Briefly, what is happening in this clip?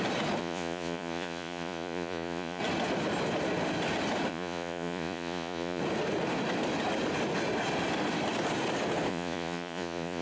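Covered hopper cars of a freight grain train rumbling past, steel wheels running steadily over the rails with a repeated clicking of wheels over rail joints.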